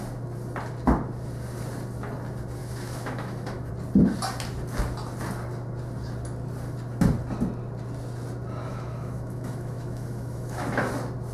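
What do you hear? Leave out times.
Irregular wooden knocks and thumps on a hardwood floor, about ten in all, from a broom being worked through a pile of hay and a person hopping on one bare foot, with brushy sweeping scrapes between them. A steady low hum runs underneath.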